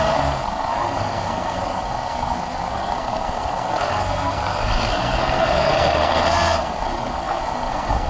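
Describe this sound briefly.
Tow truck engine running.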